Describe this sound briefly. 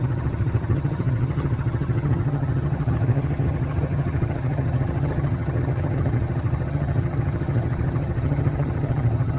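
An engine idling steadily, with an even, rapid pulse that does not change.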